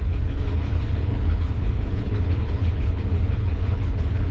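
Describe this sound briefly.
EU07 electric locomotive running light, heard from its cab.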